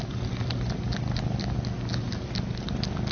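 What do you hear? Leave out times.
Cat purring steadily, a low continuous purr close to the microphone, with many small wet clicks from its tongue licking at a cloth.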